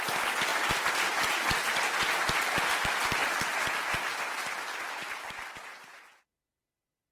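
Auditorium audience applauding, many people clapping steadily, tapering off and cutting off abruptly a little before the end.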